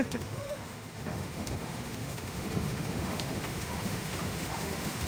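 Steady rain falling, with a low rumble of thunder that swells in about a second in and rolls on.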